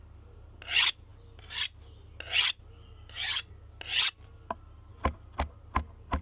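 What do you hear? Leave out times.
Five short rasping strokes.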